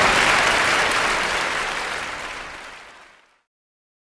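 Audience applause, fading out to silence about three seconds in.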